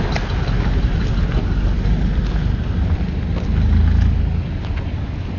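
Low, uneven rumble of wind buffeting the microphone while walking outdoors, swelling about three and a half seconds in, with a few faint ticks above it.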